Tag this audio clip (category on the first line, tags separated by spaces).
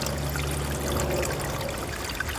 Soundscapes > Nature
Mildura soundscape wind